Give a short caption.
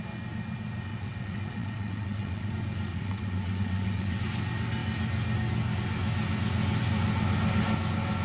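Two GE ES44AC diesel-electric locomotives approaching at the head of a freight train, their low engine rumble growing steadily louder as they near, with faint steady high-pitched tones above it.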